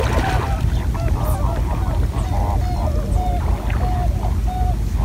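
Wind rumbling on the microphone. From about a second in, a series of short notes at the same pitch repeats irregularly, a few times a second.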